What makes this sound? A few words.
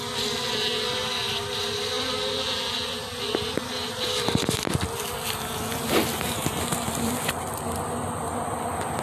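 honeybees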